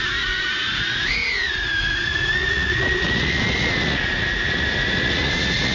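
DJI Avata FPV drone's propellers and motors whining, recorded by a GoPro mounted on the drone. The pitch rises briefly about a second in, then holds steady. Rushing air noise grows from about two and a half seconds in as it flies forward.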